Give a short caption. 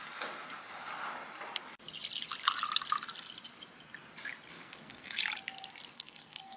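Hot water poured in a thin stream from a gooseneck kettle onto a drip-bag coffee filter, with coffee dripping and trickling into a glass server below.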